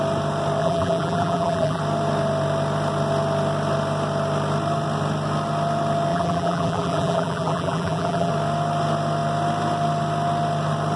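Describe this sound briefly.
Kubota compact tractor's diesel engine running steadily as the tractor drives along with a round bale on the front loader.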